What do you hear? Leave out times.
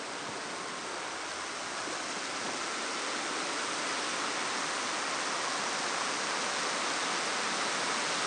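Water rushing steadily through a single open canal lock sluice (paddle) as the lock chamber fills or empties, a continuous even rush that swells slightly over time.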